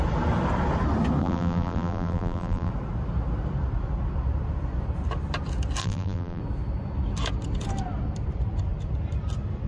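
A steady low rumble with a handful of small sharp clicks and taps from hands working at a plastic ignition control module, clustered in the middle of the stretch.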